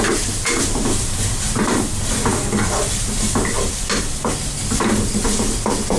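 Wooden spatula stirring and scraping a shrimp-paste, shallot and lemongrass curry paste around a non-stick wok, with irregular scrapes and light knocks every second or so. The oil sizzles steadily underneath: the paste being fried over low heat until fragrant.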